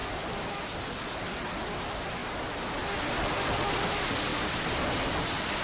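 Loud, steady rushing hiss of broad noise, like static or pouring water, with no pitch or rhythm. It grows a little louder about two and a half seconds in and cuts off abruptly at the very end.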